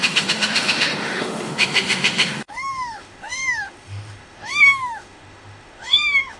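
Newborn kittens mewing: four high, thin mews, each rising then falling in pitch, the loudest about halfway through. Before them, for about three seconds, a small parrot chatters in rapid even chirps that stop abruptly.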